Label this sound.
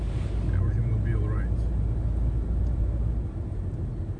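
car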